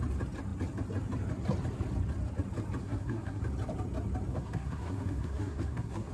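Outboard motor of a small fishing boat running steadily at low trolling speed, a continuous low drone, with water and wind noise around the hull.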